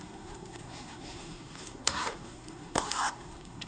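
A spoon stirring and folding soft curd and whipped cream in an enamel bowl, with three sharp knocks of the spoon against the bowl about a second apart in the second half.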